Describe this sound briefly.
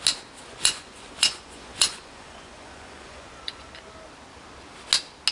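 Steel fire striker struck repeatedly against flint, throwing sparks onto a tinder bundle of dead fireweed.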